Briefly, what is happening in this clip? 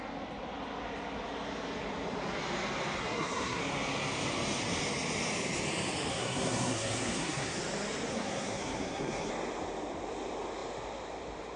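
Twin-engine jet airliner on final approach with landing gear down, passing low overhead.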